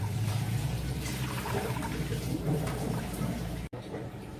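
Water poured from a steel mug into a pot of tomato masala, a steady splashing rush as the cooking water for the rice goes in. A brief break about four seconds in, then quieter.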